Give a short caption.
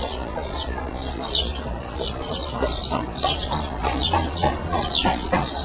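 Birds chirping: many short, high chirps repeat all through.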